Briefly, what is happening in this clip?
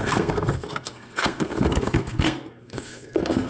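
Cardboard trading-card boxes being handled: rustling, scraping and tearing of cardboard as the mini boxes are lifted out of the outer box.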